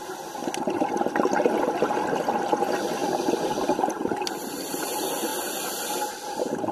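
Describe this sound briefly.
Underwater scuba breathing through a regulator.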